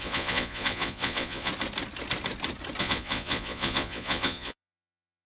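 Manual typewriter keys clacking in a fast, uneven run of strikes that stops abruptly about four and a half seconds in.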